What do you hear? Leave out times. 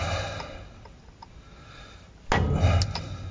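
Three sharp clicks or taps.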